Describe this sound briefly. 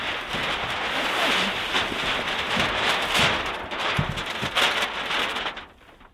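Tyvek HomeWrap housewrap sheet rustling and crinkling as it is unrolled and held up against a wall.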